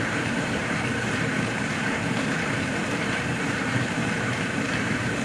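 Bachmann GWR 94XX pannier tank OO gauge model locomotive running on a rolling road at speed step four: its small electric motor and gears give a faint, steady, even whirr.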